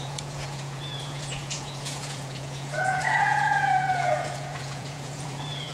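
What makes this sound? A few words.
animal call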